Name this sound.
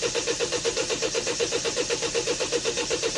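diesel engine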